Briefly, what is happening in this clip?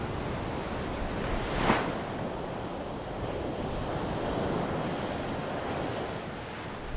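Surf on a sandy beach.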